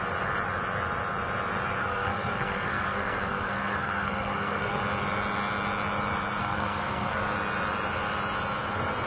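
Motorcycle engine running at road speed under heavy wind rush on the camera microphone, a loud, steady noise.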